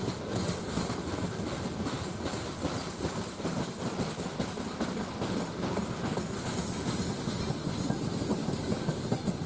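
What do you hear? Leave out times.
Freight wagons, open gondolas and hoppers, rolling past at speed: a steady rumble of wheels on rail with a rapid clickety-clack over the rail joints.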